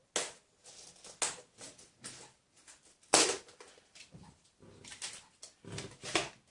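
Plastic packaging and small plastic toy parts handled and unwrapped by hand: several sharp crackles and clicks with soft rustling between them.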